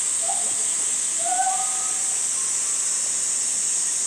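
Steady high-pitched drone of a cicada chorus in summer heat. A few faint short calls come through about half a second in and again around one and a half seconds in.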